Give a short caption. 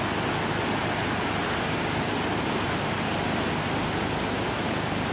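Small river swollen in flood, its muddy water rushing and churning over rapids: a steady, loud rush with no let-up.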